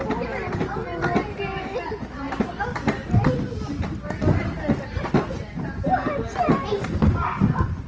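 Children chattering and calling out while playing, with scattered thuds of bodies landing on foam gymnastics mats, the loudest thud near the end.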